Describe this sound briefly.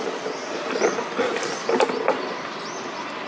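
Outdoor ambience.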